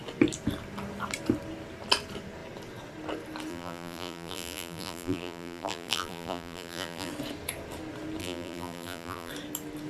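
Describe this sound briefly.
Close-miked chewing and biting of a fried-chicken tortilla wrap.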